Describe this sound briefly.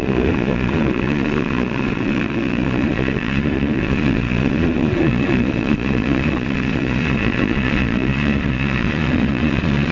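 Yamaha RD400's two-stroke parallel-twin engine running under way on the road.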